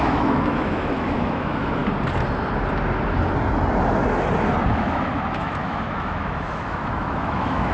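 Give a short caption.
Road traffic on a town street: cars and a van passing close by.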